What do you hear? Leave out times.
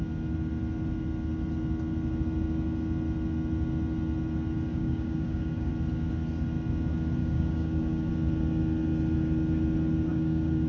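Steady cabin noise inside a Boeing 737-700 during the climb: the CFM56-7B turbofans hum with fixed tones over a constant rush of airflow.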